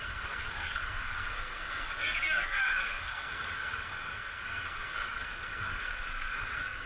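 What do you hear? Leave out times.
Fast, high river water rushing past a whitewater raft: a steady low rumble and hiss. Faint calls from people rise and fall a few times.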